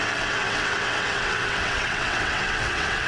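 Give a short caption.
Sprint car's 602 crate small-block V8 running hard, heard from inside the cockpit.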